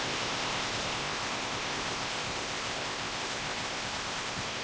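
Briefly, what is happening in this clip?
Water cascading down the stepped stone spillway of a reservoir dam: a steady rushing hiss.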